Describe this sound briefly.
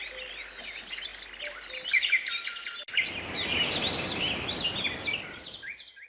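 A dense chorus of small birds chirping and twittering over a light background hiss.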